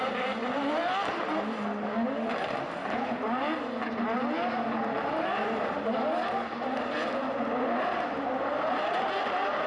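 Two drift cars, a Toyota GR Supra and a Nissan Silvia, sliding in tandem, their engines revving up and down over and over as the throttle is worked, over a steady din of tyre and exhaust noise.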